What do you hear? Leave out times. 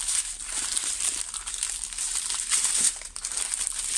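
Small plastic zip bags of diamond painting drills crinkling and rustling as they are handled and sorted through, with many small crackles and clicks throughout.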